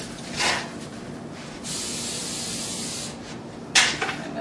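Aerosol cooking spray hissing from a can as a cookie sheet is greased lightly: a short puff about half a second in, then a steady spray of about a second and a half, and another short burst near the end.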